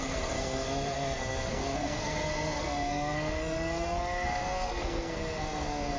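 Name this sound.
kart engine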